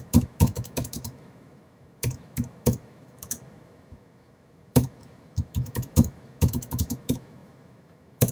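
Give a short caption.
Computer keyboard keystrokes: several short runs of typing separated by brief pauses.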